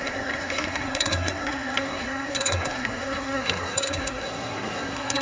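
Socket-wrench ratchet clicking in short bursts every second or so as a brass sensor is slowly unscrewed from a gas pool heater. A steady machine hum runs underneath.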